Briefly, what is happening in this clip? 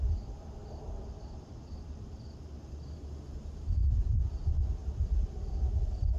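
Insects chirping in a steady, evenly spaced pulse over a grassy field.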